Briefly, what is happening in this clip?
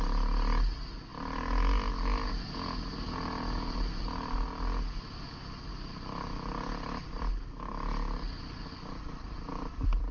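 Dirt bike engine running under way, its revs rising and falling as the rider works the throttle, with knocks and rattles from the bike over a rough trail.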